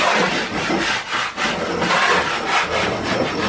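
Repeated rough scraping strokes, irregular and about one a second.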